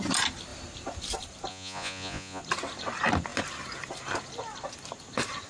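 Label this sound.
rooster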